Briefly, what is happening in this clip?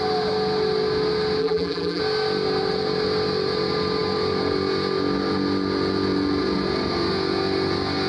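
Steady drone of electric guitar amplifiers hum-feeding back on stage, several held tones over crowd noise.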